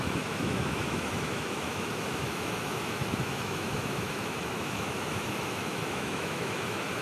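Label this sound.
wind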